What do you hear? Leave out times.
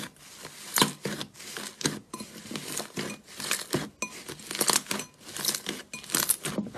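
Hands working slime: first, slime covered in crumpled metallic foil is pressed, and the foil crinkles and crackles in quick, uneven strokes. Next, a tray of orange slime balls is squeezed, giving a denser, louder crackling.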